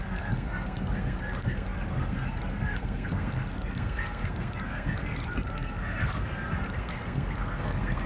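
A large mixed flock of snow geese and Canada geese calling continuously, a dense chorus of many overlapping honks, over a low rumble that grows louder near the end.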